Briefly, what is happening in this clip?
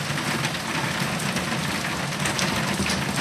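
Rain falling steadily, with the patter of individual drops.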